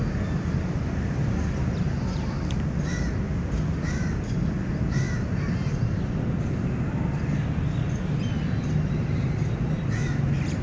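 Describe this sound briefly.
Birds calling in the background.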